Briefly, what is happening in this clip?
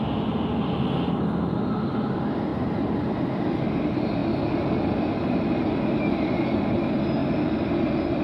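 Steady industrial ambient drone from a film soundtrack: a hollow, rumbling wash of noise like distant machinery.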